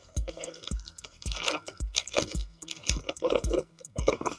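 Crinkling and rustling of the wrapping around a shipped plant's root ball as hands work it loose inside a cardboard box. A soft low beat pulses about twice a second underneath.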